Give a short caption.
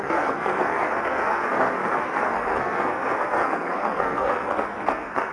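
Theatre audience applauding.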